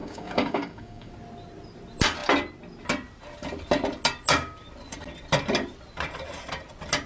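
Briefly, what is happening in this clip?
Small metal handling sounds from a rusty pressed-steel toy dump truck being taken apart: irregular clicks, clinks and scrapes as pliers work the rusted wheels and axles, with a few sharp metallic knocks.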